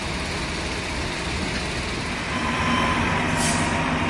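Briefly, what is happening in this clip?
Heavy lorry engine running steadily, with several short hisses of air brakes.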